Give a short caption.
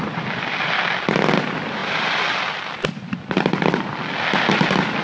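Aerial fireworks shells bursting.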